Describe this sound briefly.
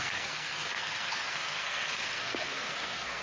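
Steady road traffic noise from passing vehicles, an even rushing hum with a few faint clicks.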